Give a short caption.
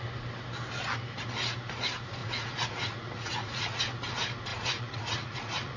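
A spoon stirring thick cheese grits in a metal saucepan, scraping the bottom and sides of the pot in repeated, irregular strokes, over a steady low hum.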